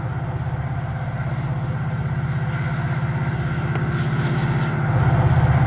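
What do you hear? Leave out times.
Diesel locomotive engine droning as a passenger train approaches, growing steadily louder.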